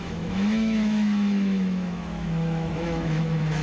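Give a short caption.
Peugeot 405 STi race car's engine heard from inside the cockpit, running hard at high revs.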